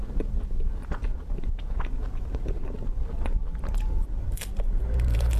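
Close-miked eating of an ice cream waffle cone: scattered crisp crunches and clicks of biting and chewing, thickening into denser crunching near the end, over a steady low rumble.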